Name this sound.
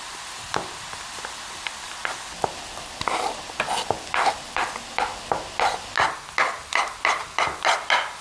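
wooden spoon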